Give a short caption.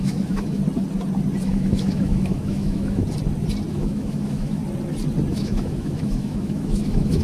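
Electric trolling motor running with a steady hum over a low rumble of wind and water, with scattered faint ticks.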